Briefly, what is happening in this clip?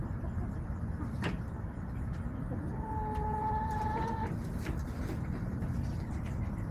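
Backyard hens clucking.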